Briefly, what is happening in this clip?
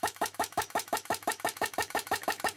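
Model flame gulper (flame-licker) engine starting up and running, a rapid regular knock on each turn.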